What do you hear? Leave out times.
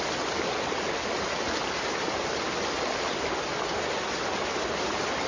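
Rushing water: a steady, even hiss with no rise and fall.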